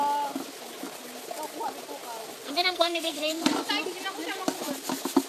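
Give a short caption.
Metal cooking pots being scrubbed and rinsed by hand in a shallow river: many small clinks and scraping knocks over running, splashing water, with brief voices now and then.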